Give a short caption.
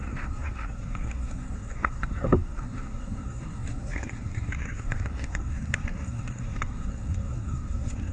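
Hands handling a freshly caught snakehead and fishing gear in a small boat: scattered clicks, taps and short rustles, over a steady low rumble and a faint steady high-pitched hiss.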